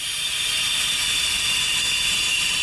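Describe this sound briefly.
A couple of sharp metal clicks as the air chuck is fitted to a wheelbarrow tire's valve stem.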